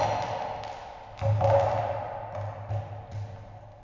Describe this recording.
Jeux acoustiques dans une usine desaffectée